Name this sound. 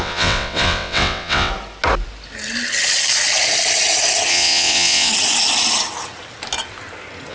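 dishes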